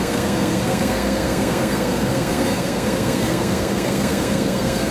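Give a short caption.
Sandblast cabinet running: a steady, unbroken hiss of air and abrasive from the blast nozzle as it carves a masked ceramic mug, over a steady machine hum.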